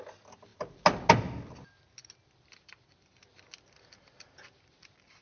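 Two sharp metal knocks about half a second in, with a short ring after, then light clicks and taps: a knockout tab and its extra ring being knocked out of a steel electrical box.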